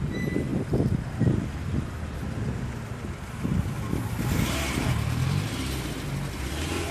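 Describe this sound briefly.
Road traffic passing on a busy road, with swells of tyre noise.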